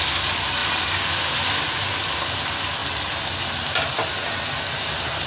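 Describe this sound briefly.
Freshly added chopped tomatoes, sliced onions and green chillies sizzling in hot oil in a nonstick wok.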